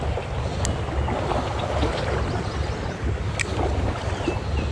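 Small creek running steadily over a gravel bed, with a low rumble on the microphone and two sharp clicks, about a second in and again about three and a half seconds in.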